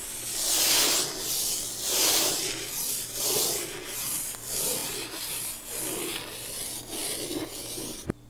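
Chalk rubbing on a blackboard in long looping strokes, played in reverse, so each stroke swells up and cuts off; about one stroke a second. The strokes stop with a sharp click near the end.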